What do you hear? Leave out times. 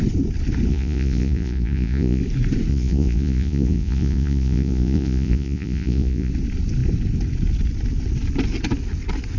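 Wind buffeting a GoPro action-camera microphone on a mountain bike descending a dirt trail, a loud steady low rumble. Scattered knocks and rattles come from the bike and tyres over rough ground.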